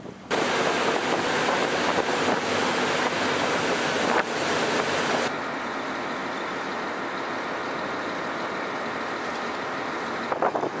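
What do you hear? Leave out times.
Wind buffeting the microphone.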